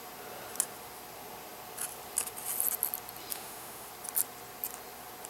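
Small plastic and metal clicks and light scratches as a model train truck is pulled apart by hand: faint, scattered ticks with a brief cluster near the middle.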